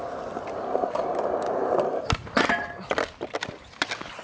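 Skateboard wheels rolling on concrete, then a sharp pop about halfway through followed by several clacks of the board against the flat bar and the ground as a trick is tried.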